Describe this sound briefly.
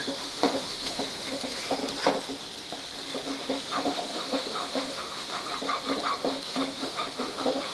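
Wooden spatula stirring and scraping a thick green chilli, garlic and coriander paste frying in oil in a kadai: frequent irregular soft scrapes and taps over a steady low sizzle.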